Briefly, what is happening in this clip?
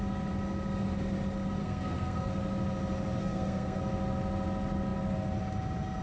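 Helicopter in flight heard from inside the cabin: a loud, steady drone with several unchanging whining tones over it.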